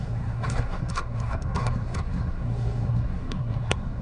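Pickup truck engine idling steadily, heard from inside the cab as a low even hum. A few light clicks come over it, the sharpest just before the end.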